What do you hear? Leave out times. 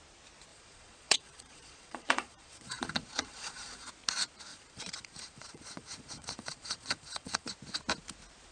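Small hard plastic clicks from the lens being twisted on a Brinno BCC300 time-lapse camera body.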